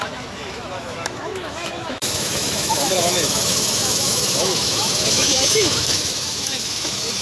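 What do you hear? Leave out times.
Chatter of a busy open-air market.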